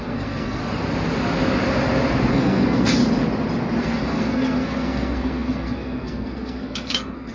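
Low, steady rumble of a vehicle engine that swells a little around two and a half seconds in and eases off toward the end. There is a brief hiss in the middle and a few light clicks near the end.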